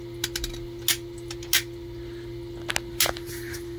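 Hinged plastic face frames of a Guess Who? game board being flipped down one after another: a series of sharp plastic clicks, about five loud ones spaced unevenly with a few softer taps among them.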